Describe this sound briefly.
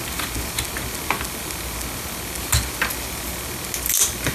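Scattered small clicks and taps of a precision screwdriver and tiny screws against the plastic body of a Yashica T4 compact camera as its screws are taken out. The clicks are sparse and irregular.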